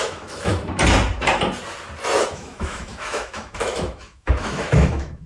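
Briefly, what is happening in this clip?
A wooden panel door being handled: a run of scraping and knocking.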